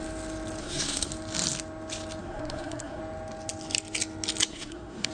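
Masking tape being peeled off car paintwork: two short tearing pulls about half a second in, then a quick run of small clicks and crinkles as the tape is handled.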